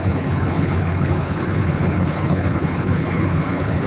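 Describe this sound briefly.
Diesel engine of a Vögele Super 1800-2 tracked asphalt paver running steadily, heard up close.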